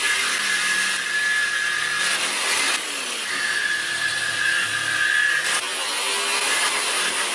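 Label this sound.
power tool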